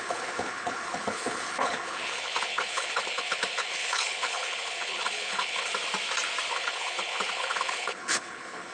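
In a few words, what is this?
chisel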